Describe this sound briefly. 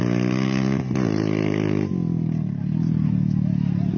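Racing motorcycle engine revving hard under acceleration.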